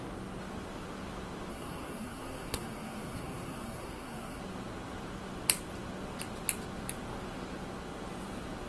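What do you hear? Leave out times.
Small scissors snipping through a cotton wick.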